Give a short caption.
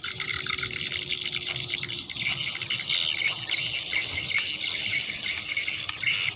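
Birds chirping and calling over a steady, high-pitched outdoor chorus of chirps.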